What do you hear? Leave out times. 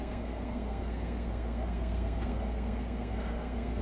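Steady low mechanical hum or rumble, even in level throughout, with a few faint clicks.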